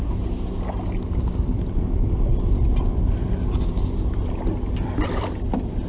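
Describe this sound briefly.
Boat's Evinrude E-TEC outboard running at idle, a steady low hum.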